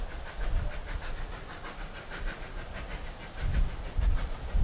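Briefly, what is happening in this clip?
Steam locomotive approaching from a distance, with steam hiss and a quick, regular string of exhaust beats.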